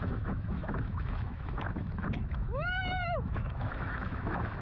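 Wind buffeting the microphone over choppy water, with the splashes of a double-bladed kayak paddle dipping in. About three seconds in, a short call rises and falls in pitch.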